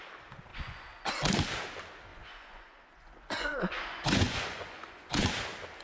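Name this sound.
shotgun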